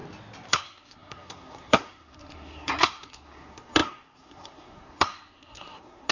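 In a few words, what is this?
hatchet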